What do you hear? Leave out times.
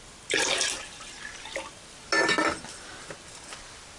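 Water tipped out of an enamel mug in a short splash.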